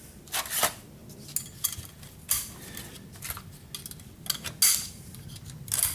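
Steel clutch parts in a TH400 transmission's direct/forward clutch drum clinking and scraping as gloved hands work the clutch pack: about ten short, irregular metallic clicks and scrapes.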